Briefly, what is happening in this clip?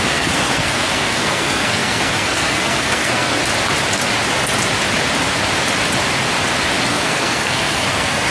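Steady rain falling, with scattered drops ticking on a surface and a few sharper knocks.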